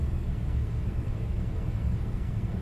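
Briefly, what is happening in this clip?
Steady low rumble of distant city traffic, with a faint thin high tone over it.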